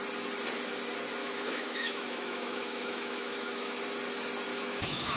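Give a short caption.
Electric power sanders running on a Siamese rosewood (cẩm lai) slab: a steady motor whine with the hiss of abrasive on wood.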